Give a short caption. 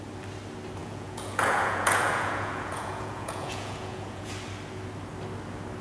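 Table tennis ball clicking now and then as it is bounced and tapped between points, over a steady low hum of the hall.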